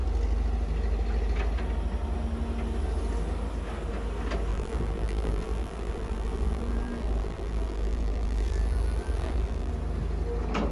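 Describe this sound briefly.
Kobelco SK250 excavator's diesel engine running under load as it digs soil and swings to load a dump truck.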